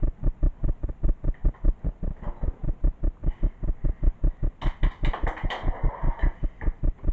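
Steady rhythmic low thumping, about four to five beats a second, from a glitch in the camera's audio. A quick cluster of sharp clicks and knocks comes about five seconds in.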